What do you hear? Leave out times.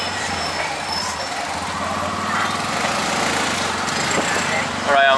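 A tuk-tuk's engine running steadily as it drives through city traffic, heard from inside the passenger cab.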